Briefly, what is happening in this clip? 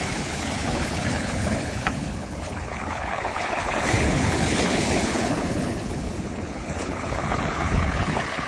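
Black Sea waves breaking and washing up a pebble beach.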